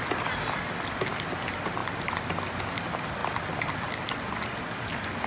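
Two domestic cats eating from their bowls: faint, quick smacking chews, a rapid scatter of small clicks all through.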